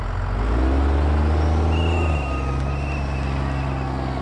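Off-road wrecker truck's engine revving up hard under load as it pulls on the rope, holding high for a second or so, then easing off about halfway through to a steadier running note.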